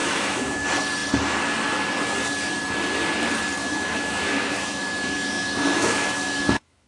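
Numatic blue canister wet-and-dry vacuum cleaner running, sucking debris off a carpet: a steady rushing noise with a thin high whistle held on top. It cuts off suddenly about six and a half seconds in, leaving near silence.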